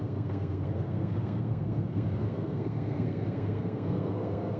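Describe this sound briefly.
Dirt late model race cars' V8 engines running hard around a dirt oval, the engine note falling and rising again as cars sweep past, several times over.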